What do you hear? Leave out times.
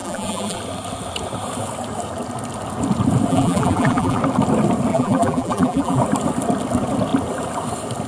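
Scuba divers breathing through regulators underwater: three long bubbling rumbles of exhaled air, with a fainter hiss of the regulator on the inhale between them.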